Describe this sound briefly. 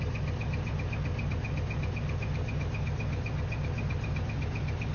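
Heavy diesel truck engine idling steadily through a split exhaust manifold (mani-wari), giving a rapid, even exhaust beat.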